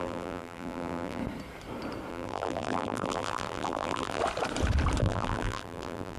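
Shallow stream water trickling, with a burst of close splashing and sloshing that starts about two and a half seconds in and lasts about three seconds.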